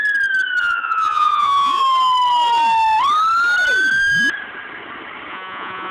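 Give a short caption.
Loud fire engine siren on a wail.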